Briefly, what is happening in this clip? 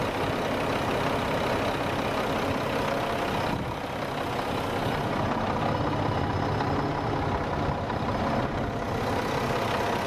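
Mack E7 12-litre six-cylinder diesel of a 2007 Mack CHN613 semi truck idling steadily.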